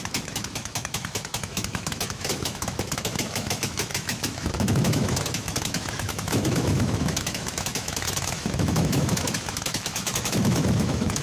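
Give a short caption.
Fireworks firing at close range from the launch site. First comes a series of single sharp bangs, each ringing out.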